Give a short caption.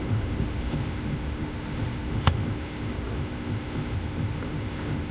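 Homemade HHO electrolysis cell running and producing gas: a steady fizzing hiss, broken by a few sharp clicks.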